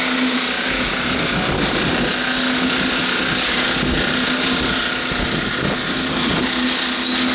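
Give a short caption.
Construction-site machinery engine running with a steady hum under a hiss, with a few dull thumps.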